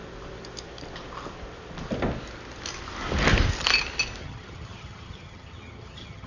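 A quiet room with faint rustling and knocks, the loudest a short burst of rustle and clicks about three seconds in.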